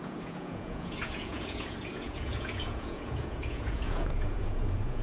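Water splashing and sloshing in a plastic basin as clothes are washed by hand, in uneven bursts with small drips. A low steady hum comes in about halfway.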